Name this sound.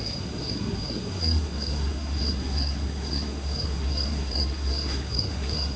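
cricket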